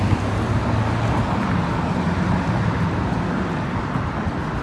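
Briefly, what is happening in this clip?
City street traffic.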